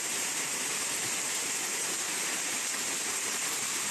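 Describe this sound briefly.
Very heavy hail and driving rain pelting down in a steady, dense roar.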